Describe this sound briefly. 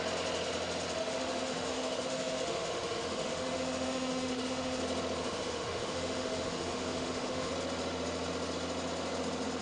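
Diesel engine of a Pemberton tourist tram running at a steady pitch as the tram travels along the line, a continuous drone.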